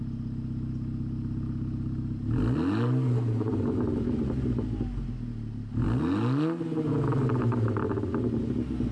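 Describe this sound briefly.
Audi A4 2.0T TFSI turbocharged four-cylinder heard through a JHM 3-inch dual-exit performance exhaust.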